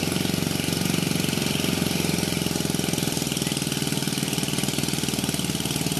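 Engine-driven paddy (rice) thresher running steadily with a rapid, even pulse as cut rice stalks are fed into its threshing drum.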